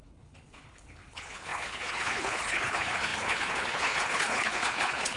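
Applause: a few scattered claps about half a second in, swelling into steady applause from many hands by one and a half seconds in.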